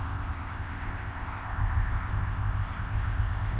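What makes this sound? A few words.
wind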